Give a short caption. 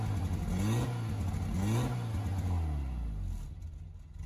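Austin Mini Countryman's A-series four-cylinder engine on a cold start.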